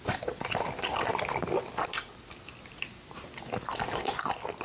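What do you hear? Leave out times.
Close-miked chewing and biting of grilled octopus skewers, a dense run of wet clicks and squelches, broken by short pauses a few times.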